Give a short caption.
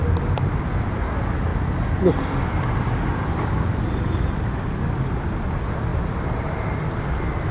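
Steady low rumbling background noise.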